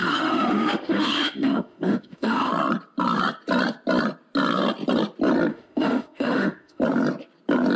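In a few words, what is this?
wild pig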